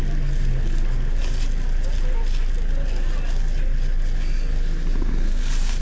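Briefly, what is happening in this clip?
Steady low rumble of a car cabin with the engine running, and a paper bag crackling a few times as a child tears it open and pulls a soft toy out.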